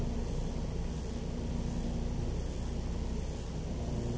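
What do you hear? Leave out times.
Vehicle engine running, heard from inside the cab as it creeps along slowly: a steady low rumble.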